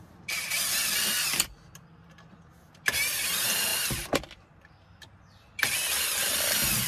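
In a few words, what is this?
power drill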